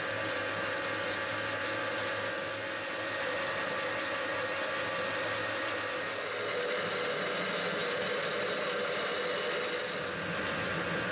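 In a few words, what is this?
lathe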